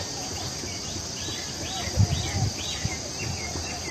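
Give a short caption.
Outdoor ambience: a bird calling in a quick series of short chirps over a steady insect drone.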